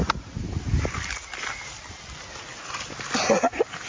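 Wind and handling rumble on the microphone, heaviest in the first second, then a lighter outdoor hiss with faint voices near the end.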